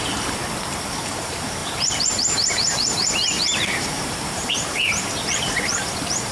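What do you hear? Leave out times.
Red-whiskered bulbuls calling.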